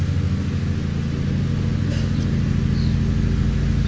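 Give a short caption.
A steady, low engine hum with an even drone.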